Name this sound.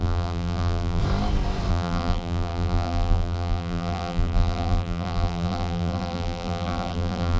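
motorcycle engine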